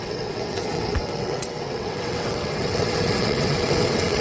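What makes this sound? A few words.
simmering pan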